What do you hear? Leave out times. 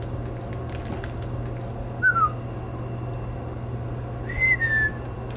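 Low steady electrical hum of a snack vending machine.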